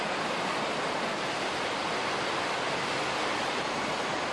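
Waterfall: water rushing and splashing down over rocks with a steady, unbroken sound.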